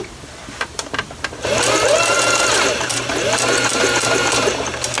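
Electric sewing machine top-stitching fabric in two short runs: the motor's whine climbs as it speeds up and drops as it slows. Light clicks of handling come in the first second or so.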